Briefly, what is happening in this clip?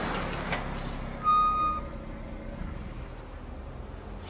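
A passenger bus approaching, its engine and road noise swelling as it nears, with a click.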